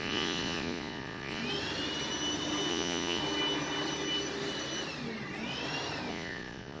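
CNC wood-carving router running, its machine whine rising in pitch, holding a steady high tone for about three seconds, then falling away, with a shorter rise and fall near the start and near the end.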